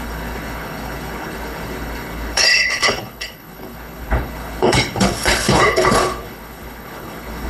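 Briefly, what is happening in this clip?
Kitchenware clinking against a metal cooking pan.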